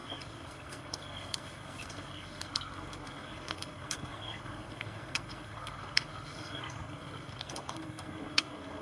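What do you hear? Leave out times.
Outdoor ambience of birds chirping in short, falling calls, with scattered sharp clicks throughout.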